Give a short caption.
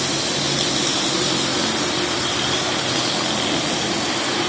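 Steady city street traffic.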